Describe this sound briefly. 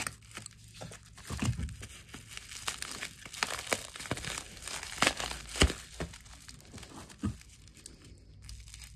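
Plastic bubble wrap crinkling and crackling as it is pulled off a small heavy stone cube by hand, in many irregular crackles.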